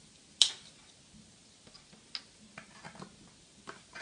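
A sharp click about half a second in as the power cable's plug is pulled from the back of a first-generation Apple TV, followed by several fainter clicks and taps of cable plugs being handled at its rear ports.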